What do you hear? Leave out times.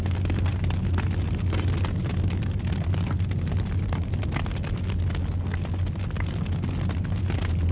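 Wood campfire burning: a steady low roar of the flames with frequent sharp crackles and pops.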